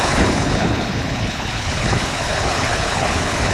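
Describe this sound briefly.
FlowRider surf simulator's pumped sheet of water rushing steadily up the ramp, with wind rumbling on the microphone.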